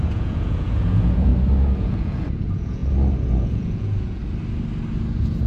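Road traffic: cars driving past with a steady low rumble. About two and a half seconds in, the sound changes suddenly and its high end drops away.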